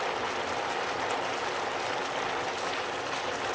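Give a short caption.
Soy sauce bubbling and sizzling around fish fillets in a hot pan: a steady, dense crackle.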